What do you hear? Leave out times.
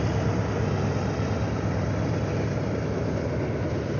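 Union Pacific freight train passing close by: diesel locomotives running with a steady engine drone.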